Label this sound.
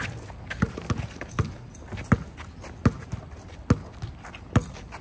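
basketball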